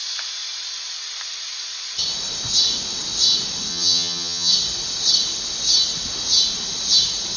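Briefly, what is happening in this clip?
Woodland insects buzzing in a high, steady drone that changes abruptly at several cuts.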